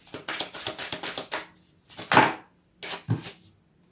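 A deck of oracle cards being shuffled by hand: a quick run of soft clicks as the cards slip against each other, then two louder taps of cards a second apart.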